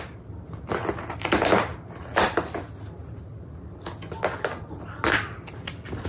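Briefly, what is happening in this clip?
Corrugated cardboard shipping box being torn open by hand: the perforated tear strip is ripped along the box in short rasps and scrapes.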